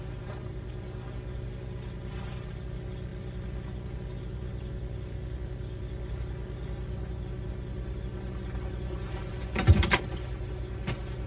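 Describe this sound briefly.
A steady low buzzing hum.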